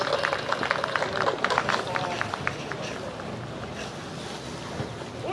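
Scattered hand-clapping from spectators in the stands, thinning out and dying away about two and a half seconds in, over faint crowd chatter.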